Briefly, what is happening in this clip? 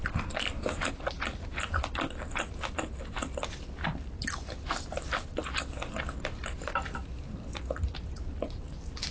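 Close-miked chewing and biting of mantis shrimp.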